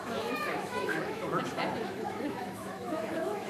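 Congregation chatting, many overlapping voices with children among them, in a large reverberant room.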